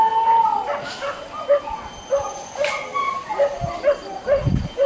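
Hunting dogs baying on a wild boar chase: one long drawn-out howl to begin, then a run of short high yelps, about two or three a second.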